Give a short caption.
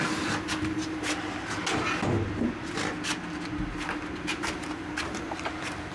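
Footsteps going down stairs, with irregular knocks and handling thumps from a handheld camera, over a steady low hum.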